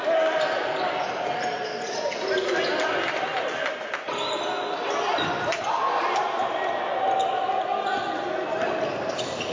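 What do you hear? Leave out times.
Busy basketball gym: many overlapping voices of spectators and players, with a basketball bouncing on the court floor again and again.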